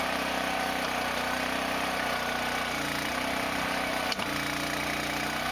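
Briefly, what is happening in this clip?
Towable backhoe's small engine running steadily, its pitch stepping down and back up now and then as the hydraulics take load while the bucket is worked, with a few faint knocks.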